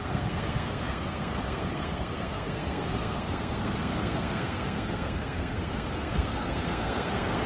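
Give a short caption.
Ocean surf: a steady rush of waves breaking and washing up a sandy beach.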